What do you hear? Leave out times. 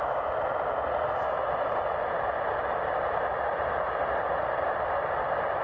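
Avro Vulcan's four Rolls-Royce Olympus turbojets running steadily in a ground engine run: an even rushing sound with a faint high whine above it.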